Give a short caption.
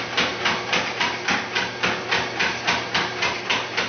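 Motorized treadmill running with a low steady hum while a dog trots on the belt.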